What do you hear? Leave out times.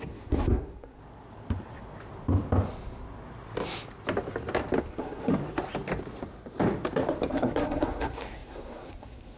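Plastic body panels and seat of a Vectrix electric scooter being handled and pushed into place: a few sharp knocks and clunks.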